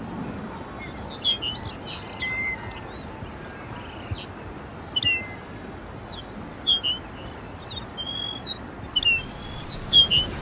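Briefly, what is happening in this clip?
Wild birds calling on the tundra.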